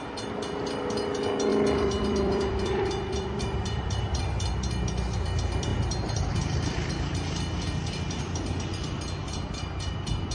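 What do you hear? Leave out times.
ALCO RS-11 diesel locomotive's air horn blowing the grade-crossing signal as the train approaches: two long blasts, a short one.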